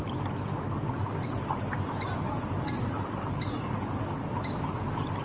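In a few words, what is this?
munia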